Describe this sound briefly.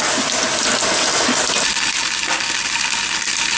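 Tap water running over kale leaves being rinsed in a sink.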